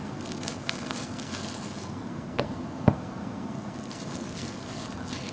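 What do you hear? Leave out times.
Clear plastic wrap crackling, with a few sharp taps as a box is handled.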